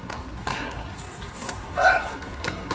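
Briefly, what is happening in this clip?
Shod cavalry horses' hooves clopping on the paving as the horses walk.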